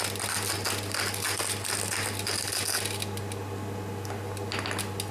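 Salt and pepper being ground over oil in a baking tray: a quick run of dry, crunchy crackling clicks for about three seconds, then a couple of faint clicks near the end.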